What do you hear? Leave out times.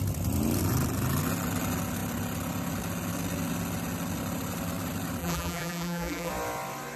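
Chevy Nova no-prep drag car's engine at high revs through a smoky burnout, rough and loud.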